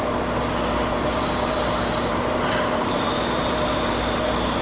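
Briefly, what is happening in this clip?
Hiss of air being drawn through an Aqua 2 dual-microcoil rebuildable tank atomizer built at about 0.4 ohms as its coils fire.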